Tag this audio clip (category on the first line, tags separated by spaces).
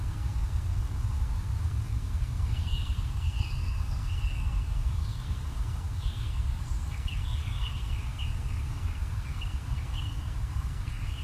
Soundscapes > Nature
meadow natural-soundscape phenological-recording raspberry-pi soundscape